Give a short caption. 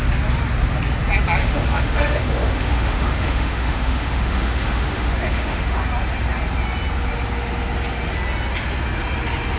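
Porsche 911's flat-six engine idling with a steady low rumble.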